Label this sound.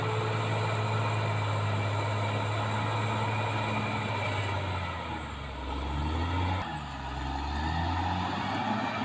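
bulldozer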